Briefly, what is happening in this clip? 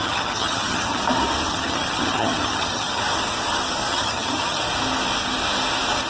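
Grated carrot halwa mixture sizzling and bubbling in a frying pan as its sugar syrup cooks down, being stirred with a spatula.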